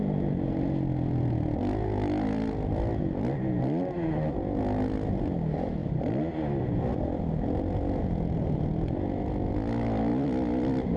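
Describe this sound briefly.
Motocross bike engine revving hard and backing off over and over as the bike is ridden around a dirt track.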